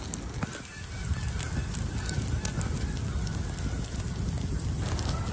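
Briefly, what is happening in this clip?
Wood campfire crackling, with a handful of sharp pops from the burning logs. In the later part, faint repeated bird calls are heard in the background.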